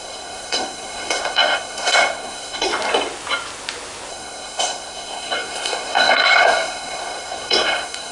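Knife and fork cutting food on a dinner plate: a string of irregular scrapes and clinks of metal on the plate, the loudest and longest scrape about three-quarters of the way through.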